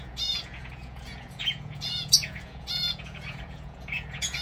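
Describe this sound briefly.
Lovebirds in an aviary calling: many short, shrill chirps and squawks scattered throughout, a few of them sharper and louder than the rest.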